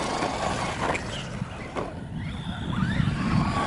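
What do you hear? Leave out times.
Radio-controlled trophy trucks racing on dirt.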